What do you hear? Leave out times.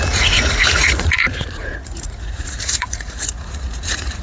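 Garden scissors snipping plant stems and dry foliage rustling: a scatter of sharp clicks and crackles.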